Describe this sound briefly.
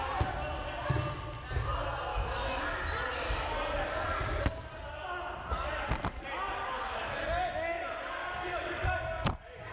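Rubber dodgeballs repeatedly smacking and bouncing on a wooden gym floor and against players, many irregular impacts, mixed with players calling and shouting to each other, echoing in a large gym.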